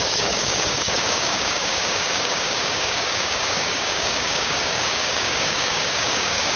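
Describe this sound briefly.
Steam gun of an LPG-fired mobile steam car wash machine hissing loudly and steadily as it blasts steam onto a car's body panel.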